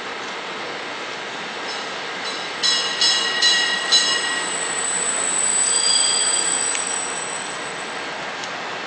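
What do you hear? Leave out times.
Dm7 diesel railcar rolling slowly along a station platform track.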